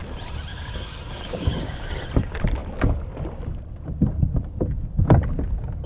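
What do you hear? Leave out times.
A fishing kayak on the water with wind on the microphone and water against the hull.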